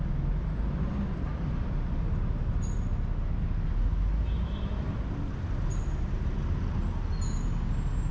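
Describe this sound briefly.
Busy street traffic: a steady rumble of vehicle engines and tyres, with scattered brief high clinks and squeaks.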